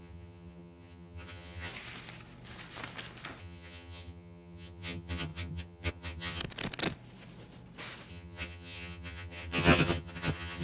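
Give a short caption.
US paper banknotes, a stack of $50 and $20 bills, being handled close up: crisp paper crinkling and rustling in irregular bursts.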